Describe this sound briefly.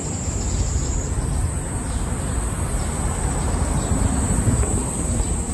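Insects droning at a steady high pitch in the roadside trees, over a low rumble of street noise.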